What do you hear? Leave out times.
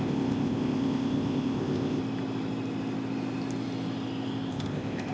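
Steady low electrical hum of reef-aquarium pumps, unchanging throughout, with a few faint ticks.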